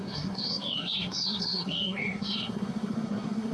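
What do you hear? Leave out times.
A songbird singing two short phrases of quick chirping notes.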